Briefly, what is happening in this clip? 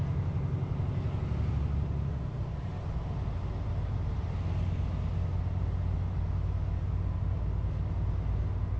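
Lorry's diesel engine running under way, heard inside the cab as a steady low drone with faint road noise.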